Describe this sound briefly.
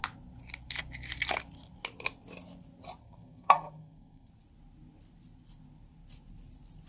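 Small hard plastic slime containers being handled and opened by hand: scattered crackles and clicks of the plastic cases and lids, in short clusters.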